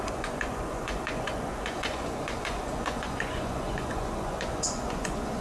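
Nuttall's woodpecker tapping and pecking at coast live oak bark while foraging: sharp, unevenly spaced taps, about three a second. A single short high chip comes about four and a half seconds in.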